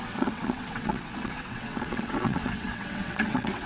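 Hot oil bubbling and crackling vigorously around a masa quesadilla deep-frying in a pot, a steady fizz full of small pops.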